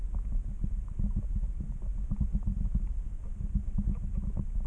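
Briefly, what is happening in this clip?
Underwater sound picked up by a submerged camera: a dense, muffled low rumble of water moving around the housing as the snorkeler swims, with a few brief louder bubbling bursts.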